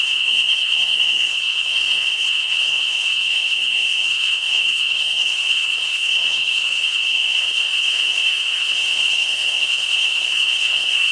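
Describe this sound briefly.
Security fog generators discharging with a continuous hiss, under a steady high-pitched alarm tone that holds one pitch throughout.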